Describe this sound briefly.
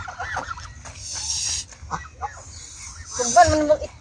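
Canada geese giving short, scattered honks and calls at close range while they are being fed.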